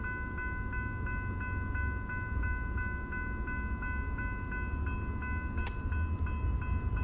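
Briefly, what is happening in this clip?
A COASTER commuter train rolling slowly into the station, its engine rumbling low, while level-crossing bells ring steadily with a regular pulse.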